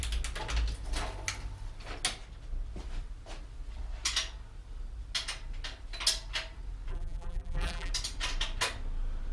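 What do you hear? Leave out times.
Bicycle repair handling noises as a rear wheel is taken off for a flat inner tube: scattered clicks, knocks and rattles of metal parts and tools.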